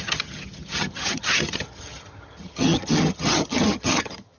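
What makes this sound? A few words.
hand saw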